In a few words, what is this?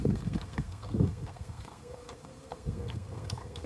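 horse hooves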